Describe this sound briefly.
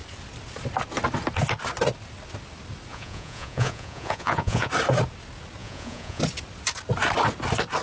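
Handling noises from cooking thin crepe wrappers on a small electric crepe pan.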